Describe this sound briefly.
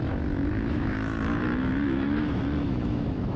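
Motocross bike engine heard from on board, revving up in pitch through the gears and dropping back each time the throttle is closed, again and again as the bike is ridden around the track.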